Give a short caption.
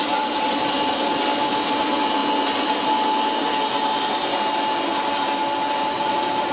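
YMKJ350 flat die wood pellet mill running steadily, a continuous mechanical whine with a grinding hiss.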